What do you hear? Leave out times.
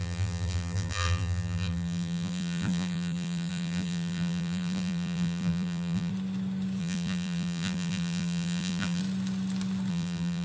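Onion and carrot fritters sizzling in shallow oil in a non-stick frying pan, under a steady low hum.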